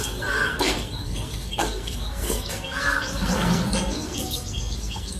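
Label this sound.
crow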